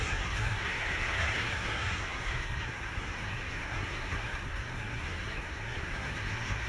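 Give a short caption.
Wind rushing over the microphone of a camera carried on a paraglider in flight.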